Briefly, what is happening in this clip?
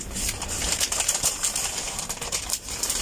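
Plastic parcel wrapping rustling as it is handled and pulled open, with a few soft scattered clicks.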